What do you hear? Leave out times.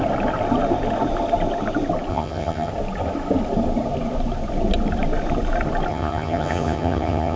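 A scuba diver breathing through a regulator underwater.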